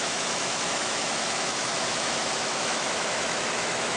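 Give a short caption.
Winkler+Dünnebier 527 envelope-making machine running: a steady, dense mechanical din with several even hum tones, holding the same level throughout.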